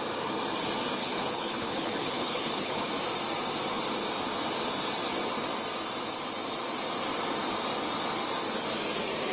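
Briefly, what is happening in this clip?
Hand-held gas blowtorch burning with a steady rushing hiss as it heats a steel thrust collar, so that the collar expands enough to fit over the screw.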